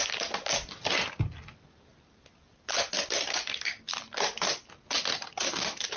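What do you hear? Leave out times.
Toy packaging being unwrapped.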